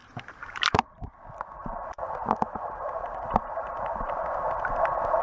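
A camera plunging into lake water with a short splash about a second in, then the muffled rushing sound of the water heard through the submerged camera, with scattered clicks and ticks, slowly growing louder.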